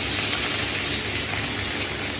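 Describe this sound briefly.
Cauliflower florets and cut green beans frying in hot oil in an iron karai: a steady sizzle.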